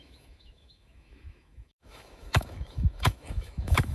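Hammer blows on a wooden stake being driven into field soil: three sharp strikes in the second half, about two-thirds of a second apart, over wind noise on the microphone. A few faint bird chirps come in the quiet first half.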